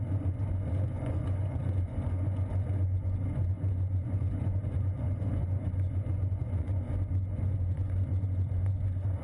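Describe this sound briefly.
Loud, steady low rumble of wind and road vibration picked up by a seat-post-mounted GoPro Hero 2 on a bicycle rolling along a paved path.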